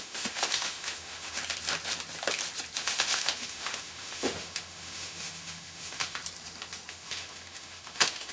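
Irregular crinkling and rustling of wrapping being handled and pulled at around a parcel of china, which is bundled in a quilted blanket protector, with a sharper crackle near the end.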